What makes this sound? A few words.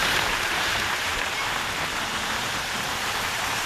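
bus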